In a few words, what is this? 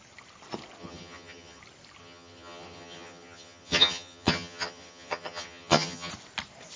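trowel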